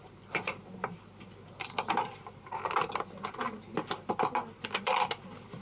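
Playing cards and a clear plastic card holder being handled on a card table: faint, irregular clicks and taps in quick clusters, loudest about five seconds in.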